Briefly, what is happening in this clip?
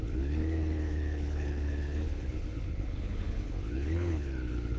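Yamaha Fazer 600's inline-four engine running steadily.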